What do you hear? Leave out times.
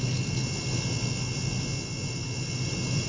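Small DC motor pump running steadily, circulating water through tubing, with a low hum.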